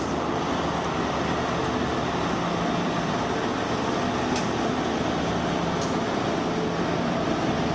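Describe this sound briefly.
Diesel High Speed Train with Class 43 power cars moving through the station: a steady engine drone mixed with wheel and track noise.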